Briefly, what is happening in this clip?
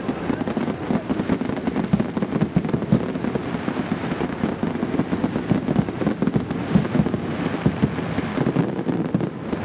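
Large fireworks display: aerial shells bursting in rapid, overlapping bangs and crackles with no let-up.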